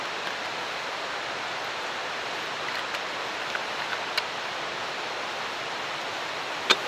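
Steady rushing background noise with a few faint clicks, and one sharper click about six and a half seconds in.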